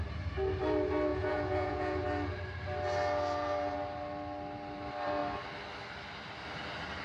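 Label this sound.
train horn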